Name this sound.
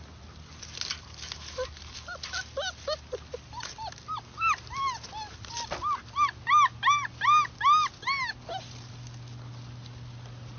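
puppy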